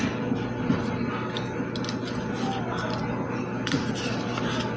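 Soft handling clicks from a plastic yogurt cup as yogurt is emptied into a plastic tub of macaroni, over a steady low hum.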